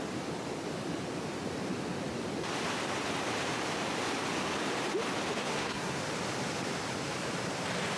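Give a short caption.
Rushing water of a rocky river's rapids and a small waterfall, a steady rush that jumps in level at several abrupt cuts.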